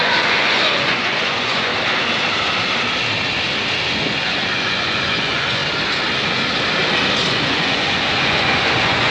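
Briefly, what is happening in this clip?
Freight train of high-sided open wagons rolling past at close range.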